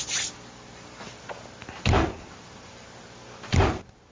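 Palms rubbed briskly together to warm them, a rhythmic swishing of about five strokes a second that stops about half a second in. Then two short dull thumps, about a second and a half apart.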